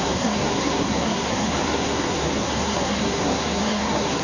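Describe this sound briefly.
Cessna 172 Skyhawk's piston engine and propeller droning steadily in flight, heard inside the cockpit.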